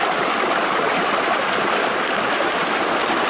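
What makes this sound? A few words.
stream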